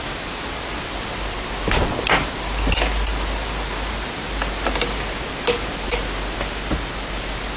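Scattered sharp clicks and light knocks from a hand handling a cable against a car stereo head unit's plastic front panel. The loudest come in a quick cluster about two to three seconds in, followed by lighter ticks.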